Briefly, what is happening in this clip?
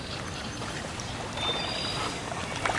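A hooked rainbow trout splashing and thrashing at the surface of the creek, in two bouts.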